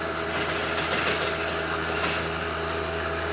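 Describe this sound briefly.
John Deere 1025R compact tractor's three-cylinder diesel running steadily under load as it drives a King Kutter rotary tiller through the soil.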